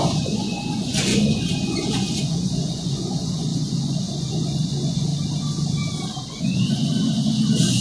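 A city bus's diesel engine running, heard from inside the passenger cabin as a steady low rumble with a hiss over it. There is a sharp click about a second in and a short hiss near the end. The engine gets louder about six seconds in.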